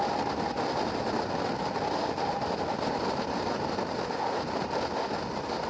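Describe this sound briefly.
Wind rush and road noise from a Suzuki DR650 motorcycle ridden at road speed, with the engine underneath.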